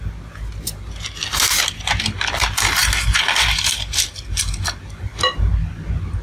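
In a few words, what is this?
parchment paper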